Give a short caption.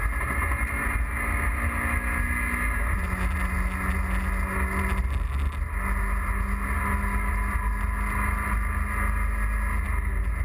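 Mazda MX-5 Miata's four-cylinder engine running hard on a track lap, heard inside the cabin.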